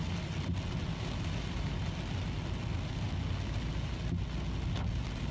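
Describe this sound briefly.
Inside a car driving in heavy rain: steady road and engine rumble with rain hissing on the windshield.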